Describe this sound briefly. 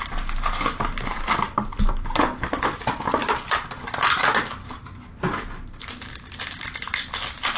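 Foil wrappers of Upper Deck Artifacts hockey card packs crinkling and tearing in the hands as the packs are ripped open, in a run of irregular rustles and rips.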